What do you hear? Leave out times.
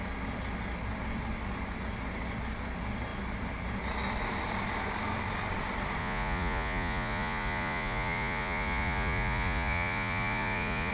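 Detroit Diesel Series 60 straight-six turbo-diesel idling steadily on an engine dynamometer.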